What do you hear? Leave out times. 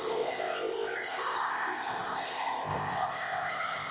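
Basketball game sound in a gymnasium: the ball bouncing on the hardwood floor amid raised, echoing voices of players and spectators, with repeated held calls through the hall.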